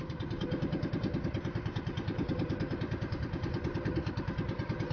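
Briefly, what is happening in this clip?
Outrigger fishing boat's engine running steadily with a fast, even pulse while the boat is underway.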